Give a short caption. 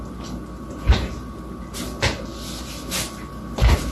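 A few scattered knocks and clatters as a wooden cutting board and spatula are handled and set down beside a frying pan.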